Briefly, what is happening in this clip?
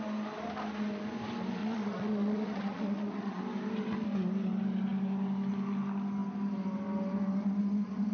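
Mitjet race cars' Renault 2.0-litre four-cylinder engines at racing speed, over a steady engine drone, revving up with a climbing pitch that drops back at each upshift, several times over.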